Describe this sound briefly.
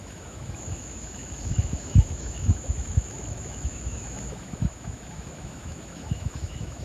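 Riverside outdoor ambience.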